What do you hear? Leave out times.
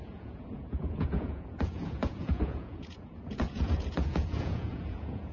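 Aerial fireworks shells bursting: a string of about eight sharp bangs at irregular intervals, over a low rumble.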